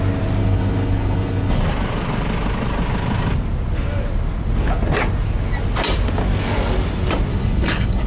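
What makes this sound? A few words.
clanking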